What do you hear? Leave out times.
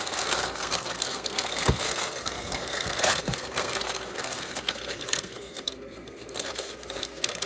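Kraft wrapping paper being unwrapped and crinkled by hand.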